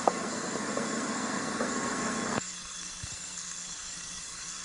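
Steady hum and hiss of an old camcorder videotape, with no other clear sound. About two and a half seconds in it drops suddenly to a thinner, quieter hiss where the tape runs blank between recordings, and it comes back just as suddenly two and a half seconds later.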